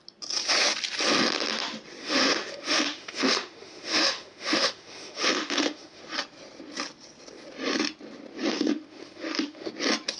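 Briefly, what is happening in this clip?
A person biting and chewing hard, crunchy ice: a dense run of crunches, broken by a few brief pauses between bites.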